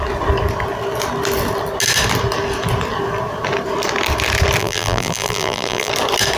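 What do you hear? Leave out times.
Scissors snipping a plastic candy packet, with crinkling of the wrapper and scattered sharp clicks.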